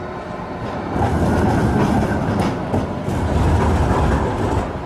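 Articulated low-floor tram passing close by, its wheels rumbling on the street rails with sharp clacks over the track joints, growing louder about a second in.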